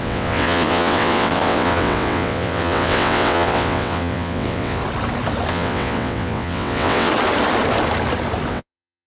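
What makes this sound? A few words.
river rapids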